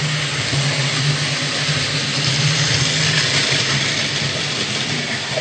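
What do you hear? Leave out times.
Märklin model trains running on metal track: a steady rattle of wheels on rails over a low motor hum, swelling a little as a train comes closer.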